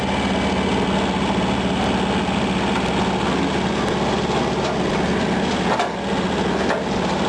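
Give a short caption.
John Deere 650 compact diesel tractor running steadily under load while pulling a bush hog rotary cutter through heavy overgrowth.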